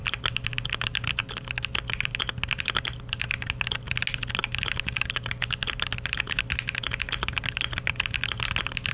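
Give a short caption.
Steady, rapid typing on an OwLab Voice65 custom mechanical keyboard with a polycarbonate plate, foam-dampened case, lubed and filmed 67g C³ Tangerine V2 linear switches and PBT keycaps.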